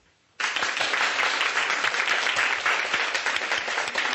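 Applause: several pairs of hands clapping, starting suddenly about half a second in and running steadily at an even level.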